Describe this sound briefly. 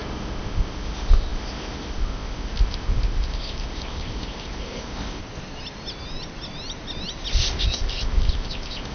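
Gusts of wind buffeting the microphone in low rumbles.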